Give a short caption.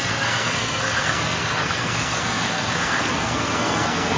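Band sawmill running steadily, a constant low hum from the machine as boards pass the blade.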